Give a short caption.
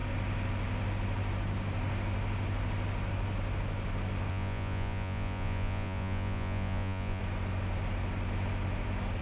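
Single-engine piston light airplane's engine and propeller throttled back for landing: a steady low drone heard from inside the cockpit, unchanging as the plane flares and rolls out on the runway.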